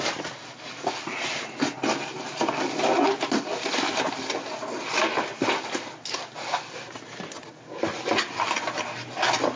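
Cardboard record mailer being opened and handled: irregular rustling, scraping and tapping of cardboard as the record package is slid out of the box.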